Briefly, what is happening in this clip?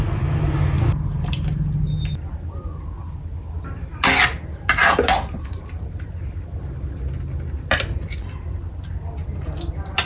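Metal tongs clinking and scraping against a wok as food is lifted out.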